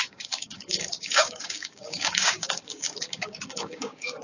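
Foil wrapper of a football trading-card pack being torn open and crinkled, a quick irregular run of crackles and rustles.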